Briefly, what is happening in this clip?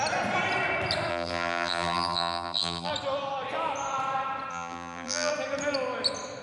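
Pickup basketball in a gym: sneakers squeak on the hardwood floor in short high chirps and a basketball bounces, with players' voices ringing in the hall.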